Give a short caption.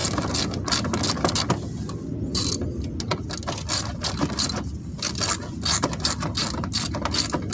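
Hand ratchet clicking in quick runs as it backs out the 7 mm bolts that hold the wheel liner to the fender, with pauses between the runs.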